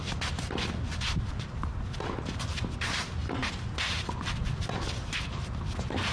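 Singles tennis rally: racket strokes on the ball come about every second and a half, with players' footsteps and shoe scuffs on the court between them.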